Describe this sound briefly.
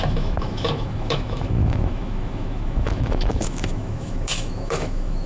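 Plastic spoon stirring thick pancake batter in a stainless steel pot, knocking and scraping against the pot's side in irregular clicks.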